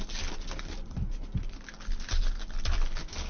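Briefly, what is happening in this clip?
Foil trading-card pack wrappers being torn open and crinkled by gloved hands, in repeated crackly bursts, with a few soft knocks.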